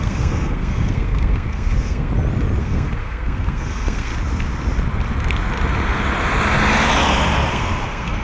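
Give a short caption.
Wind buffeting the microphone of a camera moving along a road, a steady heavy rumble.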